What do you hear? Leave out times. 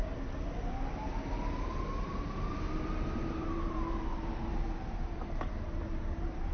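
Emergency vehicle siren wailing.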